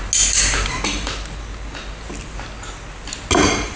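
Tableware clinking: two sharp knocks in quick succession near the start, a fainter one shortly after, and another knock near the end.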